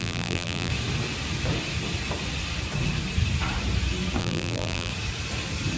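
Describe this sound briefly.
Steady background hiss and low rumble, with a few faint, soft knocks.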